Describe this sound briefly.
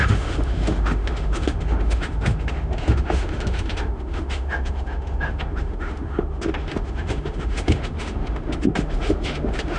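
Dogs panting while they nose and mouth a ball, with many small clicks and scuffs on the wooden decking.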